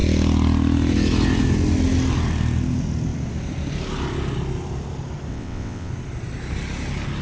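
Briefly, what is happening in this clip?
Road traffic passing on a multi-lane highway, with a steady noise of engines and tyres.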